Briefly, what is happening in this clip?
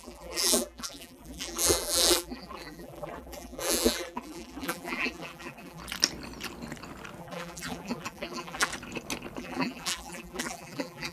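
Close-miked eating: wet chewing, lip smacks and mouth clicks from bites of spicy carbonara stir-fried ramen noodles and bulgogi.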